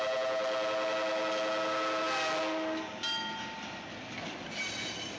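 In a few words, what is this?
locomotive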